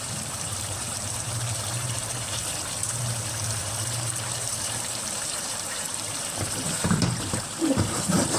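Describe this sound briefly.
Chicken green masala sizzling in oil in a pan while it is stirred through the final bhuna stage, close to fully fried.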